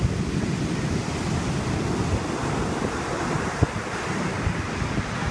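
Heavy storm surf breaking and washing up the beach in a steady roar, with wind buffeting the microphone as a flickering low rumble. A brief knock about three and a half seconds in.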